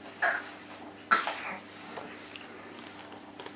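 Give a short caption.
A baby being spoon-fed its first solid food makes a few brief throaty, cough-like sounds.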